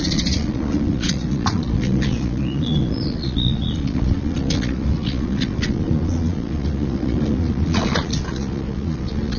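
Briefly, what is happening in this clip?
Pomeranian puppy splashing in a pot of muddy water.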